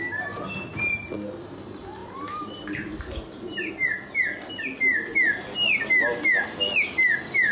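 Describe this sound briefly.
Caged canaries singing.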